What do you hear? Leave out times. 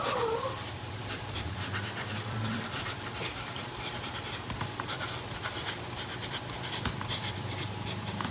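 Medium steel nib of a TWSBI Eco fountain pen scratching faintly across notebook paper in many short strokes as a line of handwriting is written, over a low steady hum.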